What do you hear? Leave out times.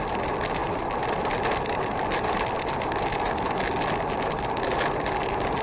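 Steady, loud rushing of wind over a bicycle-mounted camera's microphone while riding on a wet, foggy road.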